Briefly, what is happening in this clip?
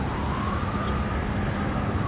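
Steady rush of distant highway traffic.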